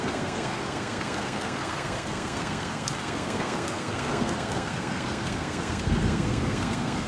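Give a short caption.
Heavy rain falling steadily on a flooded street and lawn.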